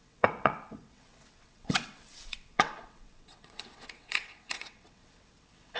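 Ceramic and glass tableware being handled and set down on a hard tabletop: a series of separate knocks and clinks, some in quick pairs.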